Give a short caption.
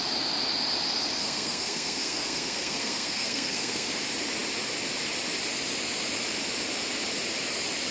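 Water of a small waterfall and swollen, muddy stream rushing over rocks: a steady, unbroken rush of noise at a constant level.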